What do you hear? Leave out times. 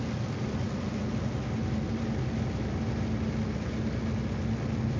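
A truck's engine drones steadily at cruising speed, heard from inside the cab, along with constant road and tyre noise.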